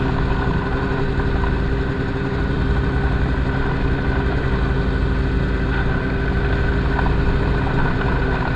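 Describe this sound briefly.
Snowmobile engine running steadily on the trail, under wind and track noise.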